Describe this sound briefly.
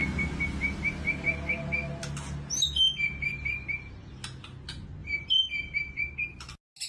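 White-rumped shama singing: first a quick run of repeated notes and some whistles.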